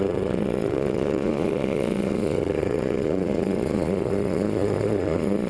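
Honda walk-behind lawn mower's single-cylinder four-stroke engine running steadily as it cuts grass.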